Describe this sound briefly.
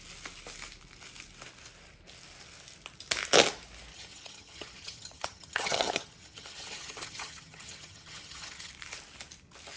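Plastic parcel wrapping crinkling and rustling as it is cut and torn open with a utility knife, with several louder sharp rips.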